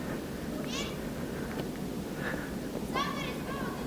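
A few short, faint, high-pitched calls from a distant voice, the clearest a little after three seconds in, over a steady outdoor hiss.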